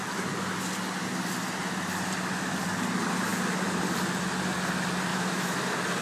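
A bus engine running with a steady low hum as vehicles drive through a flooded street, over a continuous hiss of water. A single small click near the end.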